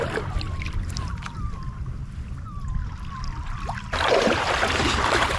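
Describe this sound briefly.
Water swishing and splashing along the nose of a paddleboard as it moves through shallow sea water.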